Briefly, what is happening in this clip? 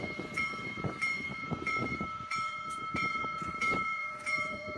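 Union Pacific Big Boy steam locomotive No. 4014 working slowly past at close range, its exhaust beating in slow, regular chuffs with a steady high-pitched tone over them.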